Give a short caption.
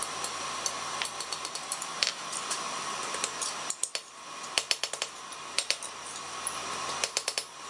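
Quick runs of light hammer taps on a thin red-hot steel rod worked over an anvil's horn, coming in bursts with short pauses between, over a steady background hum.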